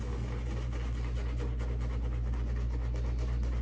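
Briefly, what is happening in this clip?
Badger-hair shaving brush swirled over shaving-soap lather on the face, a soft continuous wet scrubbing with fine crackling from the bristles and foam, over a low steady hum.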